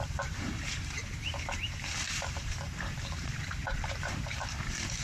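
Water buffalo grazing close up: irregular crisp snaps and crunches, several a second, as it tears off grass and leafy plants and chews.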